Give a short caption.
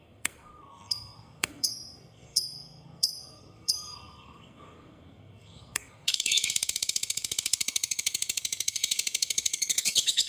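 Fischer's lovebird calling: a few sharp chirps.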